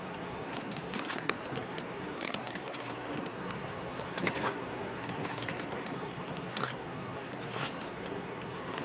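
Clear plastic bags of model-kit parts crinkling in the hands in short, irregular crackles, over a faint steady hum.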